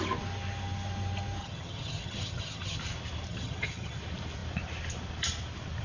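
Steady low hum of a ReliaBuild3d RB3 3D printer's cooling fans, with soft rustling of a sheet of paper being slid back and forth under the nozzle to check its drag while the bed is levelled. A single sharp click comes a little after five seconds in.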